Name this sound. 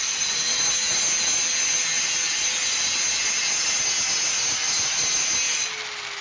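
angle grinder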